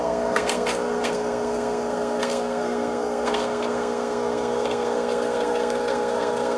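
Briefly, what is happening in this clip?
Saeco Odea Giro Plus II super-automatic espresso machine's pump running with a steady hum as it pushes water through the brew group, pulling the machine's first priming shot.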